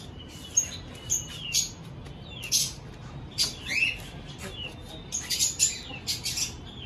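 Pet parrots in an aviary, budgies and cockatiels, chirping and calling: many short, high chirps with a few rising and falling whistled notes, one clear sweep about halfway through.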